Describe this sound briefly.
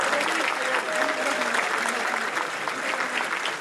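Large crowd applauding steadily, with voices mixed into the clapping.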